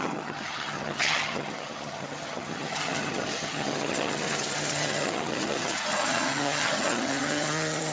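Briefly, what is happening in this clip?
Rally cars, Subaru Imprezas and a classic BMW saloon, passing at full throttle on gravel one after another. Each engine revs up and drops with gear changes, over the hiss of tyres on loose gravel.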